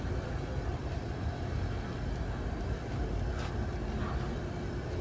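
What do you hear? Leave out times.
Loaded or empty coal hopper cars of a freight train rolling past with a steady low rumble.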